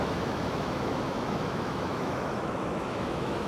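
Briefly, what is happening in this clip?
Ocean surf: waves breaking and washing in, a steady rush that carries on without a break.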